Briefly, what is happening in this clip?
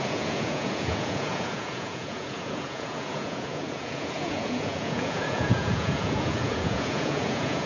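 Sea surf washing steadily onto a stony shore, mixed with wind noise.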